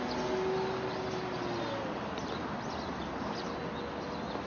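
Radio-controlled Yak-55 aerobatic model plane's propeller humming steadily as it descends nose-down in a spin. The hum fades away about two seconds in, leaving open-air noise with a few faint high chirps.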